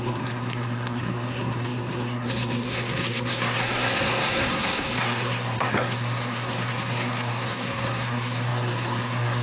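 Small pump bailing rainwater out of a rowboat, running with a steady low hum while water from its discharge hose pours and splashes. The splashing grows louder a little over a quarter of the way in. Two quick knocks come about five and a half seconds in.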